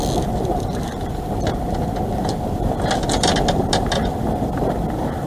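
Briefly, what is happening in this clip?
Fishing reel working in short spells while a hooked fish is played on a bent rod, over a steady low rumble of wind and boat noise.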